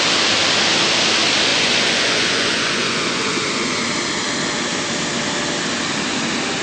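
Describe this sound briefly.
Wapta Falls on the Kicking Horse River, a steady loud roar of falling water heard up close in its mist, with a low rumble that comes and goes.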